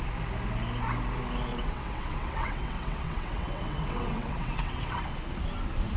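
Mallard hen and ducklings calling: short, faint calls about every second and a half over a steady low background, with one sharper, higher call near the end.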